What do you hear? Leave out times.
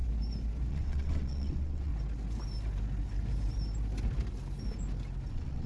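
Car engine running and tyres rolling over a muddy dirt road, heard from inside the cabin as a loud, steady rumble.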